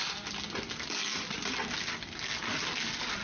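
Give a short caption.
Thin clear plastic film being peeled and pulled off a plastic meal tray, crinkling and rustling, with small clicks and knocks of the tray.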